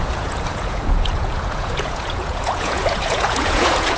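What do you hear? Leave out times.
Small waves lapping and trickling, with many small irregular splashes over a steady low rumble.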